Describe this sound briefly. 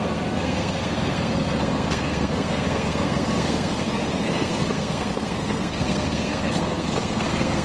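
Class 47 (Brush Type 4) diesel locomotive's Sulzer V12 engine working steadily with its deep thrash, heard from just behind the engine on the moving locomotive, mixed with the rush of running along the track. A faint high whine rises and falls above it.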